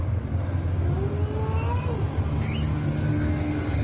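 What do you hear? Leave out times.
Steady low motor rumble, engine-like, with a few faint high chirps over it.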